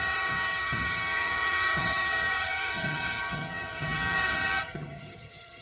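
A loud horn held as one steady chord of several tones, cutting off suddenly about four and a half seconds in, with irregular dull thumps underneath.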